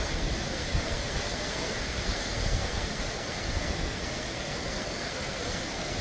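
Wind buffeting a GoPro's microphone: an uneven low rumble that swells several times over a steady rushing hiss.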